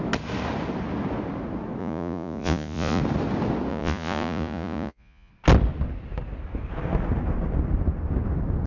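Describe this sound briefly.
SMAW shoulder-fired rockets launching: a series of sharp blasts, each trailing off in a long echo, with fainter bangs between them.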